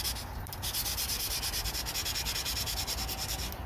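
220-grit sandpaper rubbed back and forth by hand along the scraped edge of an alloy wheel rim: steady, even sanding that smooths the curb-rash scrapes before paint.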